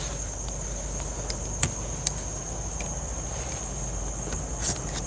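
Steady high chirring of night insects in tropical undergrowth, with a few faint, sharp clicks about one and a half seconds in and again near the end.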